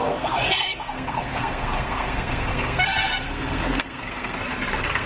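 A rapidly warbling siren fading out over the first two seconds over a bed of road traffic and engine noise heard from inside a car, with a short horn toot about a second in and a louder horn blast about three seconds in. The sound cuts abruptly at about four seconds to steady traffic and engine noise.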